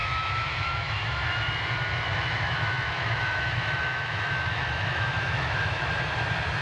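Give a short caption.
Jet airliner engines at high power, a loud, steady noise with a deep rumble.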